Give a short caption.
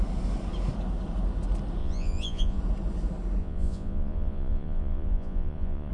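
Steady low rumble of a car heard from inside its cabin.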